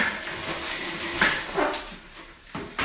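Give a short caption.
An adjustable weight bench being hauled across a rubber-matted floor: a few knocks and scrapes.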